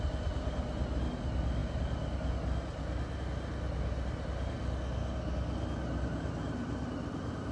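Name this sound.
motorcycle engine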